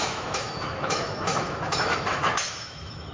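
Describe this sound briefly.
Metal longsword blades clashing in a sparring exchange: sharp metallic strikes come singly and in quick clusters, over a steady background hum and some faint voices.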